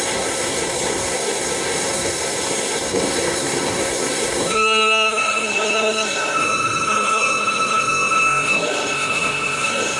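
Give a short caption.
CNC router spindle running steadily while its V-bit carves grooves into a wooden board: a constant whine made of several steady tones over a rough cutting noise.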